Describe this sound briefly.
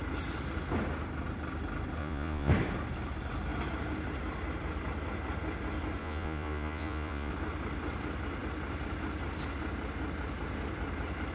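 Heavy diesel lorry engine running steadily as the tractor unit slowly pulls a heavy fairground ride trailer through mud.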